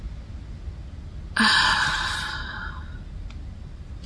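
A woman's sigh: one breathy exhale about one and a half seconds in, fading away over about a second and a half.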